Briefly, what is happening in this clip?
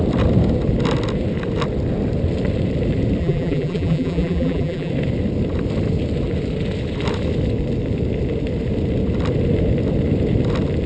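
Xiaomi M365 electric scooter riding along a paved path: a steady low rumble of tyre and wind noise, with scattered light clicks and knocks from bumps in the path.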